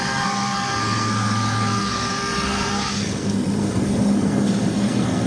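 Woodmaster 725 planer cutting a hardwood board: a loud, steady machine noise with a high singing whine from the knives in the wood. About three seconds in, the whine stops as the board clears the cutterhead, and the planer keeps running with a lower hum.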